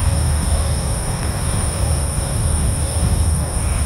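Crickets trilling steadily at night: one high continuous tone and a lower, pulsing trill, over a faint low rumble.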